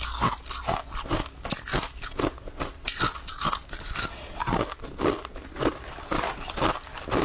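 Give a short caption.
Crushed ice flakes being bitten and chewed, a rapid, unbroken run of sharp crunches.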